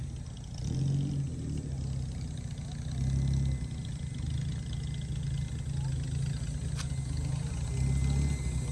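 Classic car engine idling low and steady, revved lightly three times: about half a second in, around the middle, and near the end.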